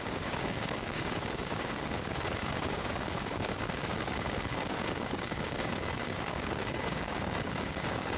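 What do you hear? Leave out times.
Steady helicopter noise, with the rotor and turbine running and a thin high whine throughout.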